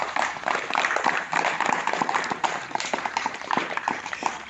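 Scattered hand clapping from a small group, uneven claps several times a second, applauding a prize winner.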